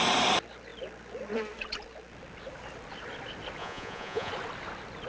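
A loud half-second burst of TV static, then a quiet hiss with scattered faint chirps and squeaks.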